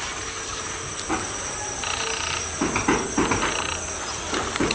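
Insects trilling steadily at a high pitch. Short, lower-pitched calls break in a few times.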